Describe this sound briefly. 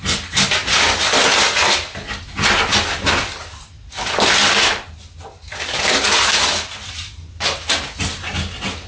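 Angle grinder with a wire brush scouring a wall, the scraping rising and falling in uneven bursts as the brush is pressed on and eased off, over the tool's steady motor hum.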